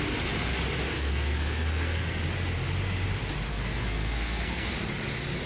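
Street traffic noise: a steady hiss with a passing vehicle's low rumble, loudest from about a half to three seconds in.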